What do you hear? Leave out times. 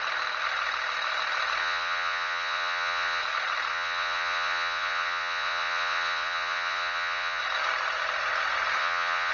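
Recorded diesel engine idling sound from the loudspeaker of a Märklin 37730 model DB class 648.2 (LINT 41) railcar, a steady noisy running sound with a thin high whine.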